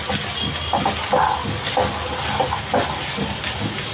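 Spatula stirring black chickpea masala in a non-stick kadhai, scraping and knocking against the pan in irregular strokes over a steady faint sizzle.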